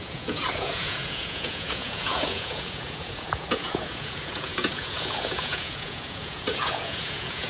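A metal spatula scraping and stirring goat intestine pieces in a steel kadai, with repeated sweeping scrapes and a few sharp clinks against the pan, over a steady hiss.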